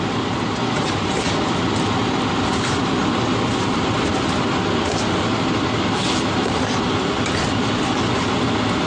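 A spatula stirring raw rice, vegetables and tomato soup in an unheated nonstick pan: scattered light scrapes and taps over a steady background hum.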